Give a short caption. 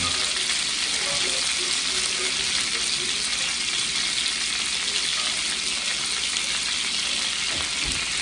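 Cheese-stuffed beef burger patties frying in hot grease in a skillet: a steady sizzling hiss.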